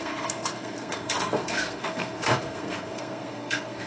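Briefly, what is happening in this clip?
A hard drive being slid and fitted into the metal drive bay of a steel PC case.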